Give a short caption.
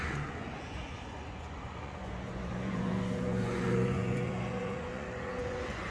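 Street traffic.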